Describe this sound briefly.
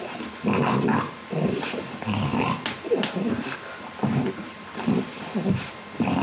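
French bulldog chewing and gnawing a tennis ball, with low growls coming in short irregular bursts.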